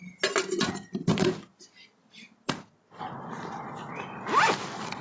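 Metal lid of a camping cook pot knocked and clinked into place in a few sharp strikes, one more a second later; then rustling of a nylon backpack as the pot is packed, with a short rising zip near the end.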